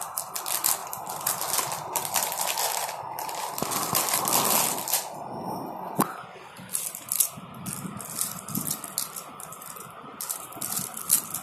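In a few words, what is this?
plastic packaging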